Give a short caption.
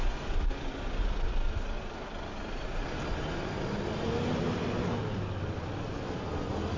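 A heavy motor vehicle such as a bus running near the street.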